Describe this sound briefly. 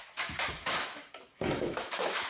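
A quick, uneven series of sharp clicks and thumps from a Nerf fight: running footsteps on a wooden floor and foam-dart blasters firing.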